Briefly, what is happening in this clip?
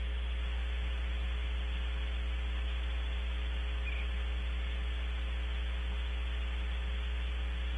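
Steady electrical mains hum with an even hiss from a nest-cavity camera's audio line, unchanging throughout.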